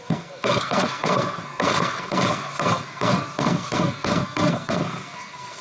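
Cleaver chopping a Feroniella lucida fruit on a wooden chopping board: a quick series of sharp knocks, about three or four a second, for some five seconds, then a single chop near the end.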